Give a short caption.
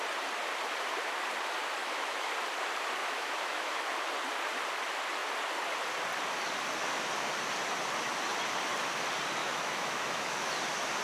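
Rushing river water, a steady, even hiss of flowing water with little low rumble.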